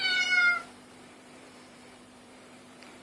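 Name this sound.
cat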